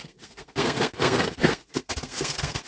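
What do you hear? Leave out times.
Round biscuits being crushed inside a zip-lock plastic bag with a wooden rolling pin: a steady run of crunching and crackling as the biscuits break, with the bag crinkling, stopping briefly a few times.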